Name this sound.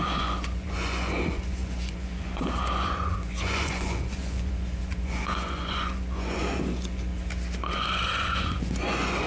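breathing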